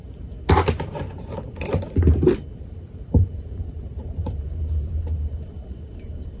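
Unboxing handling sounds: the charging cable and its wrapping rustled and scraped for a couple of seconds about half a second in, then a single knock as the white power adapter comes out of the cardboard box, followed by faint handling.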